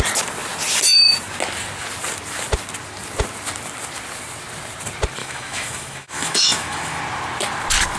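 Toy foam swords striking in a mock sword fight: a series of sharp knocks spaced about a second apart, with a few short whooshes and brief rings among them.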